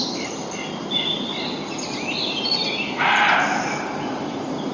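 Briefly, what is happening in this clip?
Roe deer barking.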